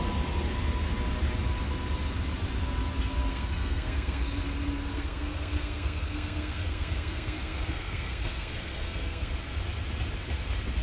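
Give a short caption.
Freight train rolling past, the steady rumble of wagon wheels on the rails with some clickety-clack over rail joints.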